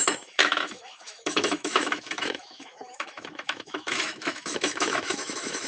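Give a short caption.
Knocks and scraping of a hand tool on steel.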